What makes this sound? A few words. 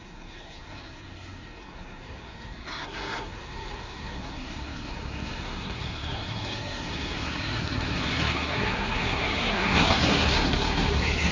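tractor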